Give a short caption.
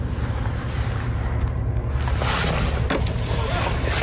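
Steady low hum in an SUV cabin, with rustling and a few light clicks and knocks from hands handling the phone and the interior trim.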